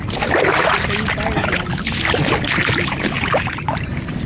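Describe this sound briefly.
Shallow water splashing and sloshing as a large tropical gar (pez machorra) is released by hand and stirs the water.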